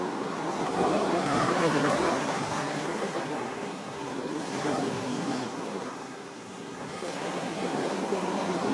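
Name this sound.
ocean waves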